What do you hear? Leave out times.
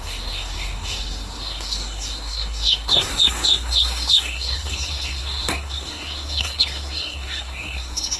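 Duckling peeping: short, high, falling peeps, some scattered and some in quick runs.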